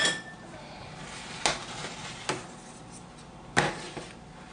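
A metal ladle stirring miso paste into hot water in a stainless steel saucepan, knocking against the pot a few times with irregular light clinks.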